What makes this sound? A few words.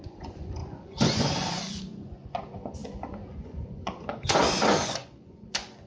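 cordless drill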